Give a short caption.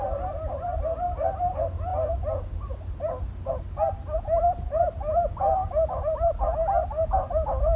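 A pack of beagles baying on a scent trail.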